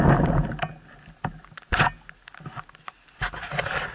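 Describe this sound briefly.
Mountain bike ridden along a wet, muddy dirt track: a steady rushing noise of the tyres rolling and wind on the microphone, with rattling.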